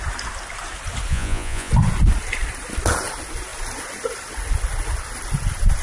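Stream water rushing and churning through a small wooden-plank sluice, a steady splashing rush. A few low thumps come through near the middle and near the end, and there is one sharp click about two and a half seconds in.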